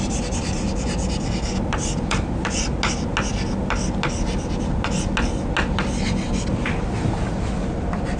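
Chalk writing on a blackboard: faint scratching with a string of short sharp taps as the chalk strikes and lifts, most of them between about one and a half and six and a half seconds in.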